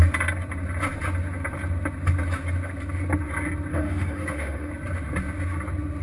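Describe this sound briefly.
Fishing boat's engine running steadily.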